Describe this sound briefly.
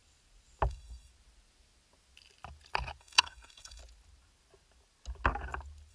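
Water splashing right beside a plastic fishing kayak, with sharp knocks on its hull.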